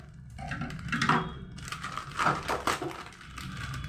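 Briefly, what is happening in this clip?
Scissors cutting through a plastic snack packet and the packet crinkling as it is opened, in several separate bursts.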